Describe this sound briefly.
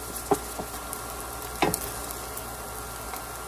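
Eggs and sliced green onion sizzling in hot oil in a nonstick frying pan as they are scrambled with a wooden spatula, with frequent short clicks and scrapes of the spatula on the pan.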